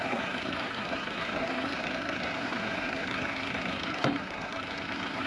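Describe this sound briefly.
Farm diesel engine idling steadily.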